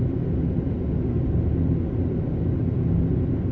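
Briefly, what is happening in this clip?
Steady low road noise heard from inside a moving car on a freeway: tyre rumble and engine hum, unchanging throughout.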